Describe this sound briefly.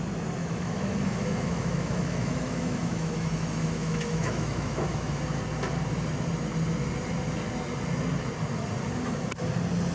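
Kobelco SK200 hydraulic excavator's diesel engine running under load as it digs.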